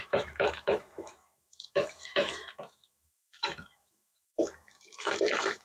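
Wooden spoon stirring a thick mashed-potato mixture in a glass bowl: quick squelching strokes, about four a second at first, then scattered strokes with short pauses and a busier run near the end.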